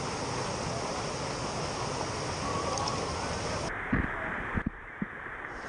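Steady rush of wind buffeting the microphone during a motorcycle ride. Between about four and five and a half seconds in, the rush briefly thins out and a few sharp knocks sound, the first the loudest.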